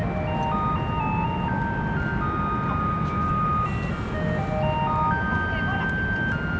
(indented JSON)
{
  "title": "四號公園, Zhonghe Dist., New Taipei City - garbage truck on arrival",
  "date": "2012-02-16 19:23:00",
  "description": "garbage truck on arrival, in the Park, Sony ECM-MS907+Sony Hi-MD MZ-RH1",
  "latitude": "25.00",
  "longitude": "121.51",
  "altitude": "12",
  "timezone": "Asia/Taipei"
}